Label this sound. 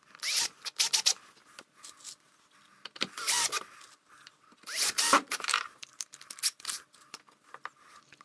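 power screwdriver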